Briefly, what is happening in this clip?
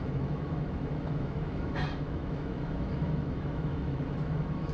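A steady low mechanical hum.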